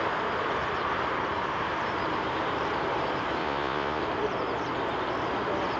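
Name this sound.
jet engine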